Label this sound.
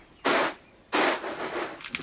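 knocking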